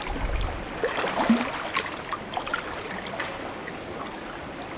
Soundscapes > Nature
Gentle lapping of water in rocky beach
Gentle lapping of water on a rocky beach in Ikaria, Greece, on a summer day.
shore, waves, beach, seaside, ocean, sea, rocky, water